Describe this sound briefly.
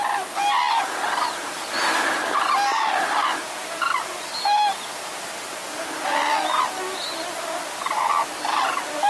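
A flock of common cranes calling in flight: many short trumpeting calls, overlapping and coming in uneven bunches, faint.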